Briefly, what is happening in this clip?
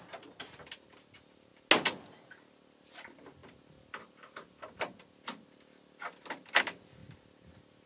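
Hammers driving nails into wooden floor planks. The knocks come irregularly.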